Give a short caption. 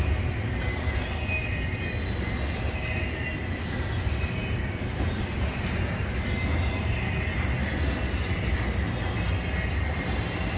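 Intermodal freight train's cars rolling past: a steady rumble of steel wheels on rail, with a thin, wavering high squeal from the wheels.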